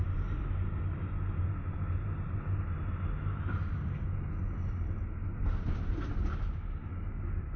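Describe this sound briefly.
Inside a moving GAZ-A64R42 Gazelle Next minibus.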